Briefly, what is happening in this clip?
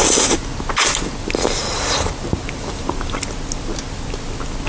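Close-up eating sounds of wide Korean glass noodles.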